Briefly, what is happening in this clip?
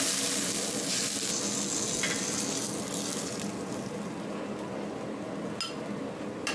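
Frying pan on a gas burner in a restaurant kitchen, oil sizzling steadily with sharp metal clinks of utensils against the pan now and then.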